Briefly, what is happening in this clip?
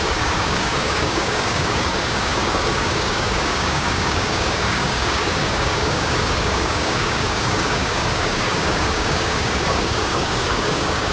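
Steady rushing of falling water, an even noise with no break or change.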